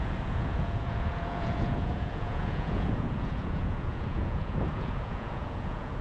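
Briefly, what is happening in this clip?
Road traffic noise heard from a moving bicycle, with steady low wind rumble on the microphone.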